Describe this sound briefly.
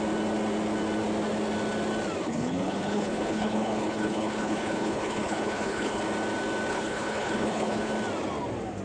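Echo PB-580T backpack leaf blower's two-stroke engine running at full throttle with the fan rushing air.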